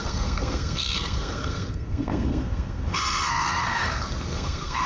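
Gulls calling: a short harsh call about a second in, a longer one about three seconds in, and another short call near the end.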